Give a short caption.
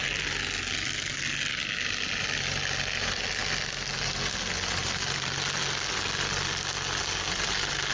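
Tractor engine running steadily while it drives a hydraulic inter-row weeder whose rotor cultivates the soil between the vines.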